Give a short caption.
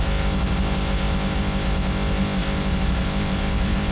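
Steady electrical mains hum with a faint hiss behind it, unchanging throughout.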